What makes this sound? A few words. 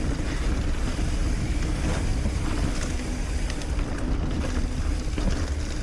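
mountain bike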